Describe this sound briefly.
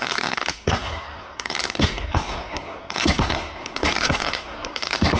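Color King 25-shot firework cake firing.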